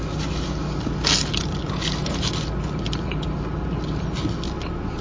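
Steady low hum inside a car, with faint rustling and one short crinkling rustle about a second in.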